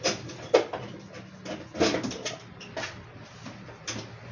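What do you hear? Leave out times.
Hands and tools working at an old electricity meter to take it out of its panel: irregular clicks, knocks and clatter of plastic casing, screws and tools.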